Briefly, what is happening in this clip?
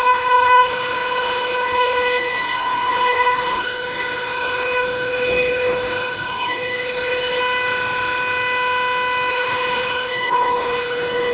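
Spindle motor of a Lee Hyun multi wood machine whining steadily at a high pitch while its flattening bit takes a 2 mm roughing pass across a wood slab, with cutting noise underneath.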